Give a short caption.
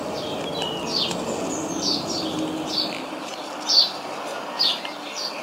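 Small birds chirping.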